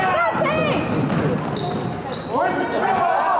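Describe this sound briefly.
A basketball being dribbled on a hardwood gym floor, short knocks that ring off the walls of a large gym, with voices calling out over them.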